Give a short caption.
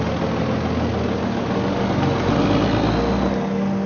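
A coach driving past close by.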